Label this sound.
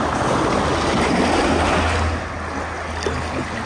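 waves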